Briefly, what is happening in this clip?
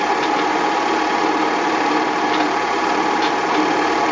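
An 8mm film projector running: a steady mechanical hum with a few faint ticks.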